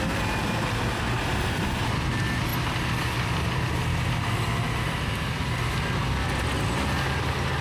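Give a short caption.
Heavy diesel dump truck engines running as the trucks raise their tipper beds to dump soil and rock.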